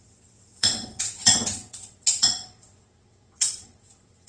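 A metal spoon clinking and scraping against a glass mixing bowl while a stiff, dry brownie mixture is worked. Several sharp, ringing clinks come between about one and two and a half seconds in, and one more about a second later.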